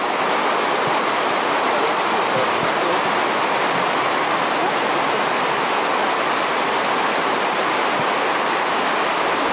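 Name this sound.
river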